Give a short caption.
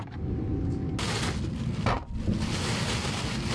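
Kitchen knife slicing king oyster mushrooms on a wooden cutting board: scattered sharp taps and scrapes of the blade against the board, over a steady low background rumble.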